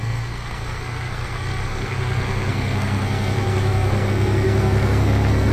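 Toyota Land Cruiser HJ47's 2H straight-six diesel, fitted with extractors, running steadily at low speed as the truck drives along a dirt track, growing gradually louder as it comes closer.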